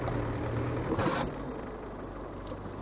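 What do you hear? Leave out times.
Land Rover Defender 110's 300Tdi four-cylinder turbodiesel pulling steadily in low-range first gear, heard from inside the cab.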